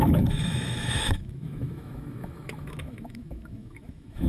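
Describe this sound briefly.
Scuba diver breathing through a regulator underwater.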